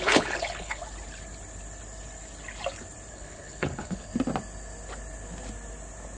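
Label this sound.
water filter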